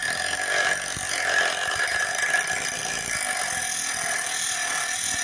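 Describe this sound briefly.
Homemade angle grinder driven by a 12-volt 775 DC motor, its cutting disc grinding into the steel blade of a pair of scissors: a steady high-pitched whine over a continuous grinding hiss.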